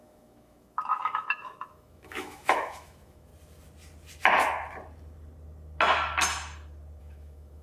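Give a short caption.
Chef's knife chopping vegetables on a wooden cutting board.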